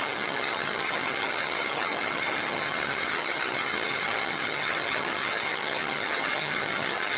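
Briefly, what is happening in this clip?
Rotary bottle labeling machine and its bottling line running, a loud, steady machine noise with a constant high whine.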